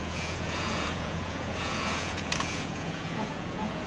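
Sewing machine running with a steady motor hum as fabric is stitched, with a sharp click about two and a half seconds in.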